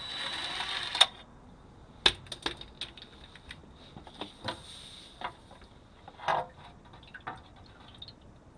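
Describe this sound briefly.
Scattered metallic clinks and knocks of hand tools and steel bolts while the transmission pan bolts are taken out.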